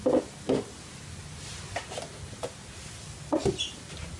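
Light knocks and taps of disc cases and a box set being handled and set down on a tabletop: two quick taps just after the start, the loudest knock under a second in, and another pair of taps about three and a half seconds in.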